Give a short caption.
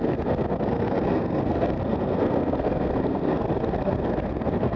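Steady wind rush on a helmet-mounted camera at highway speed, mixed with the drone of a Kawasaki KLR650's single-cylinder engine.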